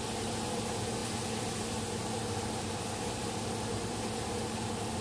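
Shrimp frying in oil in a hot pan: a steady sizzling hiss, with a faint low hum underneath.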